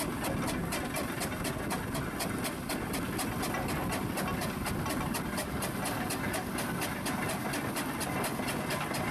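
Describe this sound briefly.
Steam road vehicle working up a hill, its fast even beat loud and steady.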